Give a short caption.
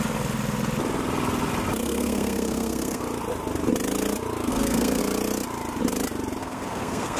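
Small garden tractor engines running as the tractors crawl through mud.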